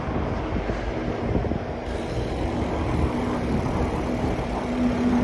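Riding noise while cycling on an asphalt path: wind on the microphone and tyre rumble, with a steady hum that comes in about halfway through and is loudest near the end.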